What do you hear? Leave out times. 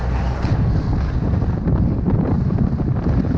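Ski-Doo snowmobile engine running steadily while riding over snow, with heavy wind rush on the microphone.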